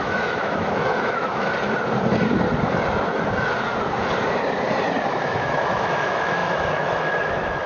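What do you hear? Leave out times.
Steam locomotive LNER A1 Pacific 60163 Tornado running at speed, its rumble growing louder as it nears.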